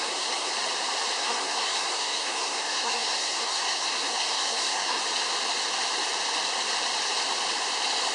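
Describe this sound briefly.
Small waterfall falling down a sandstone rock face into a rock pool: a steady, even rush of water that does not let up.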